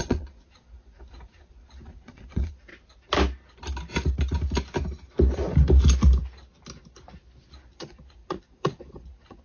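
Small, irregular clicks and taps of a screw being driven and metal parts being fitted as the rear truck is mounted on a 1947 Lionel #675 toy steam locomotive, with the loudest, densest flurry of clicks about halfway through.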